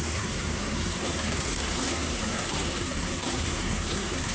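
A heavy construction machine's engine running steadily, with sharp metallic clanks about once a second.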